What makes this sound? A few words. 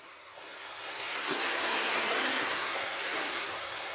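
ocean waves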